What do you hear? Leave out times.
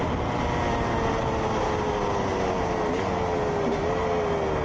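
Honda CR250 two-stroke single-cylinder dirt bike engine revving hard under load as it is ridden through the gears, its pitch rising and falling again and again.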